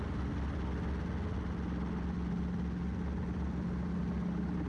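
Robinson R22 helicopter running steadily, heard from inside the cockpit: the drone of its four-cylinder Lycoming piston engine and two-blade main rotor, even and unchanging.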